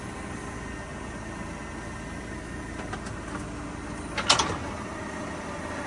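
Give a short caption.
Tractor engine running steadily under load, heard from inside the cab.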